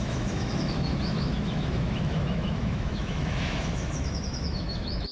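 Boeing 737-900ER's CFM56-7B jet engines running loud and steady as the airliner rolls along the runway, with high chirps over it; the sound cuts off suddenly about five seconds in.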